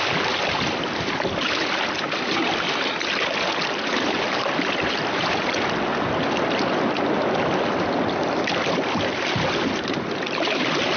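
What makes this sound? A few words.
wind and water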